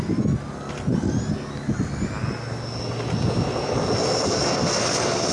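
Battery-powered electric motor and propeller of a small fixed-wing UAV spooling up for takeoff: a whine that climbs in pitch and grows louder over the last three seconds as the aircraft rolls down the runway.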